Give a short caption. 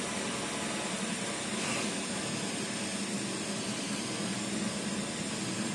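Handheld electric drill with a 35 mm hinge-boring bit cutting a cup hole into 18 mm pressed-wood board, running steadily under hard downward pressure.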